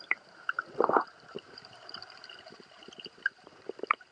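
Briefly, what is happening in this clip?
Water heard through a submerged camera.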